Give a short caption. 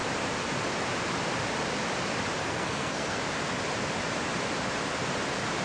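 Niagara Falls: a loud, steady rush of heavy falling water.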